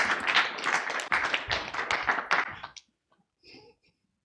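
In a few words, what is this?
applause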